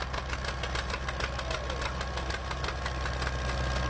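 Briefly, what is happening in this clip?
Two vintage tractor engines, one a green John Deere two-cylinder, running under load as the tractors pull against each other on a rope.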